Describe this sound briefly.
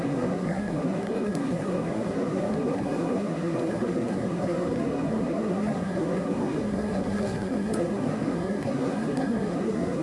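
Airbus A320's CFM56 turbofan engines at low taxi thrust, heard inside the cabin near the wing.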